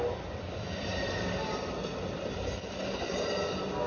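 Amtrak Coast Starlight Superliner bilevel passenger cars rolling past close by, their wheels rumbling on the rails. A high-pitched wheel squeal comes in a little past halfway and holds.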